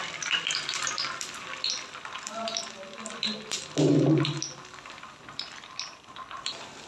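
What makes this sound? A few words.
frying eggs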